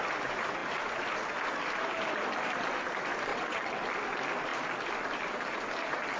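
Large audience applauding, a steady dense clapping that carries on without a break.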